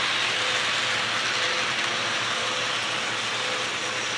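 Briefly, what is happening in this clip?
HO scale model trains running on DC-powered track: a steady mechanical whirring and clicking of locomotive motors and metal wheels on the rails, with a faint even pulsing note.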